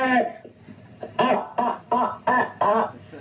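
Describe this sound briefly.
A performer's voice amplified through a microphone, making wordless vocal sounds in short syllables whose pitch rises and falls.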